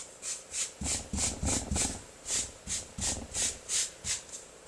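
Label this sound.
sponge dabbing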